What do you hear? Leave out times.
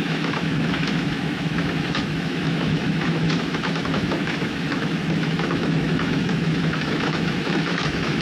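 Heavy rain pattering on window glass during a thunderstorm, thick with small sharp ticks of drops, over a steady low rumble.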